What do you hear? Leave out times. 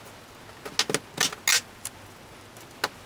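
Cut onion wedges being pulled apart into layers by gloved hands and set down on a cutting board: scattered crisp snaps and light taps.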